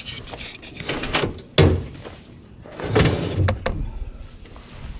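A heavy metal basement air-conditioner unit being shifted in its compartment on an RV: metal scraping and rattling about a second in, a sharp knock just under two seconds in, then a longer scrape about three seconds in.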